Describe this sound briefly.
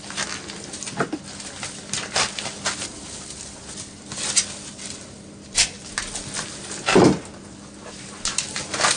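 Dry twig bundle rustling and crackling as it is handled and bound with string into a broom. It is a run of short, irregular crackles.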